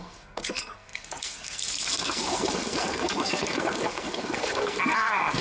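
A few sharp clicks and knocks, then from about one and a half seconds in, hands splashing and sloshing in a sink of soapy water. Near the end there is a short wavering high sound.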